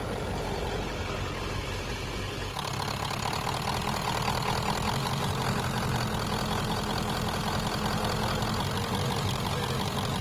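Ford 7.3-litre turbo diesel V8 idling steadily under an open hood, growing somewhat louder about two and a half seconds in.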